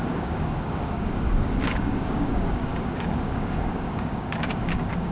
Poznan, balcony - wind arrival
strong wind over the city. a pile of papers flapping their pages and a plastic container moving in the wind.
13 April 2015, ~08:00